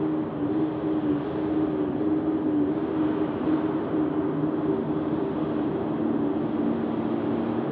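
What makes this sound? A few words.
drone music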